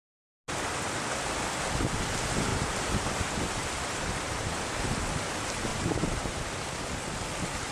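Surf breaking and washing over shore rocks: a steady rushing of seawater that starts suddenly about half a second in, after silence.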